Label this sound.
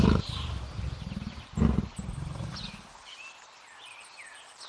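leopard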